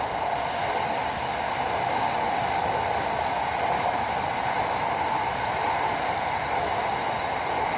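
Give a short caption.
SRT Red Line electric commuter train running at speed, heard from inside the carriage as a steady noise of wheels on rail and passing air.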